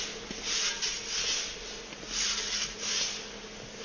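Aluminium scoop shovels scraping and pushing shelled corn inside a steel grain bin, the kernels hissing and sliding in repeated swells, over a steady machinery hum.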